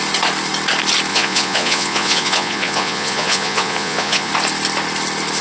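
A steady machine hum runs throughout, with irregular knocks and scrapes of poles and ice at a hole cut in lake ice.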